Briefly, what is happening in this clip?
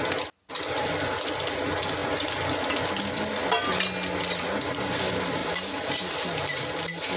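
Cashew nuts and chicken frying in oil in a wok, stirred with a spatula: a steady sizzling hiss with light scrapes and clicks.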